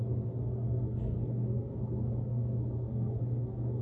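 A steady low background hum, with a faint short soft sound about a second in.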